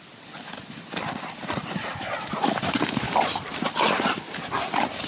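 Footsteps crunching and scuffing on a thin layer of snow over grass, starting about a second in and going on unevenly.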